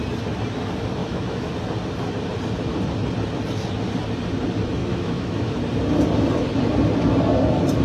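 Steady low rumble of a moving train heard from inside the passenger carriage, growing a little louder near the end.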